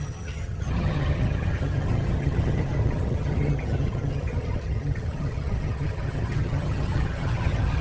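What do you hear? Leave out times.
Street traffic on a bridge: car and minibus engines running and passing in slow-moving traffic.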